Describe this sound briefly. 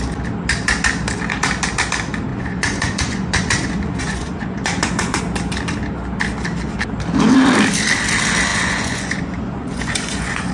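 Small toy vehicles clicking and clattering as they are handled and set down on a wooden tabletop, with bursts of rapid clicking from their wheels and parts.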